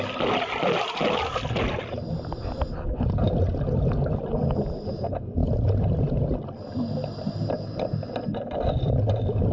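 A diver breathing through underwater breathing apparatus. Short hisses of inhaled gas come every couple of seconds, with a loud burst of bubbling exhaust near the start, over a steady low rumble of bubbles and water.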